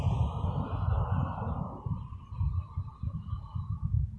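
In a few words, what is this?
wind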